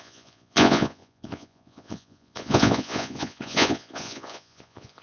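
Cardboard box being handled and pulled apart, with paper or packing rustling and crinkling: a loud burst about half a second in, then a longer stretch of rustling and scraping in the middle, with small clicks and taps between.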